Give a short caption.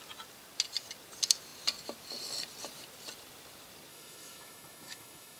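Light metallic clicks and clinks as a thin bright-metal grille trim piece is handled and set down on a wooden board.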